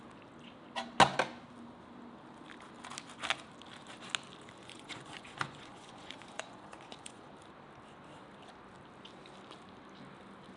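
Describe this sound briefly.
A large knife cutting into a spit-roasted chicken, the pieces being pulled apart by hand: scattered clicks and knocks.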